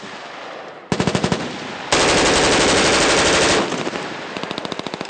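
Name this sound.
machine gun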